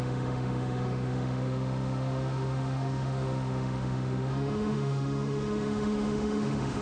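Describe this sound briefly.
Turbocharged Honda K-series four-cylinder engine in a mini jet boat on a wide-open-throttle speed run.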